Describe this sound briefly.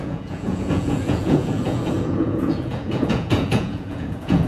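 Kintetsu 23000-series Ise-Shima Liner limited express running at speed, heard inside the passenger car: a steady rumble of wheels on rail with repeated clattering knocks from rail joints and points.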